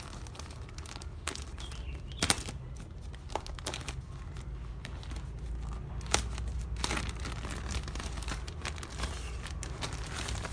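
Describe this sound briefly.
Plastic bag around a laptop sleeve being torn open and crumpled by hand.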